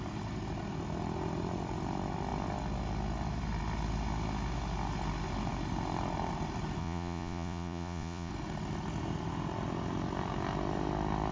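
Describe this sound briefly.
Vintage WWII fighter piston engines idling steadily on the ground during warm-up, with a propeller turning over.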